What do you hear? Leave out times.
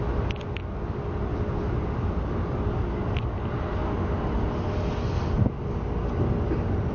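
Running noise heard inside a Keikyu New 1000 series electric train car (Toyo IGBT-VVVF inverter): a steady rumble of wheels on rail with a low drone, broken by scattered sharp clicks from the track.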